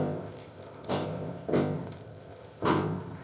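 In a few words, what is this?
thud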